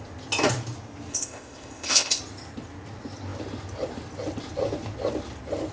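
Wooden rolling pin stirring and pressing rice flour into hot water in a steel kadhai, knocking and scraping against the pan, the strongest knock about two seconds in. In the second half a quick series of short squeaks follows.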